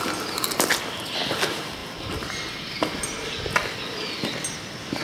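Irregular footsteps on a debris-strewn concrete floor, with a few faint high bird chirps.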